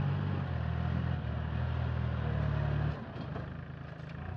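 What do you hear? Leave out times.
Kubota tractor's diesel engine running under load as it grades and pushes soil, its note stepping up and down as the work varies.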